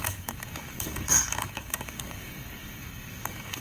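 Sharp plastic clicks and taps from a snorkel mask's black plastic frame being tugged off its tabs by hand, a few clicks in the first second and a half, then only faint handling ticks.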